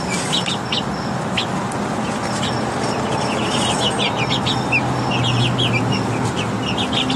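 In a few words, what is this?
chicken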